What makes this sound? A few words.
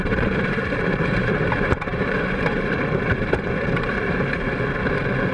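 motorcycle engine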